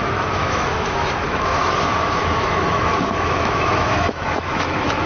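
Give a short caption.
Steady rumble and hiss of traffic and market noise.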